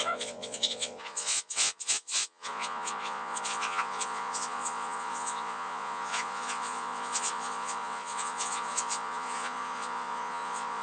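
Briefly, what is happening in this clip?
Clicks, knocks and scrapes of hand work on top of an engine, as the plastic engine cover and the parts around the ignition coils are fitted onto the valve cover. A steady faint hum runs underneath.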